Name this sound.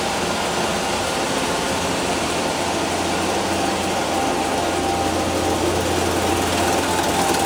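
ship engine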